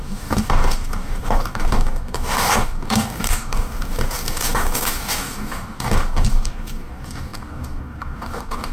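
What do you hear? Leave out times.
Hockey card box and foil packs being torn open: wrappers ripping and crinkling, with cardboard and cards handled between the tears.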